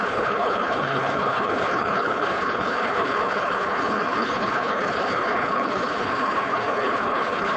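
Metal lathe running steadily while a boring bar cuts inside the bore of a spindle hub, fed by hand; a steady whine sits over the machine noise.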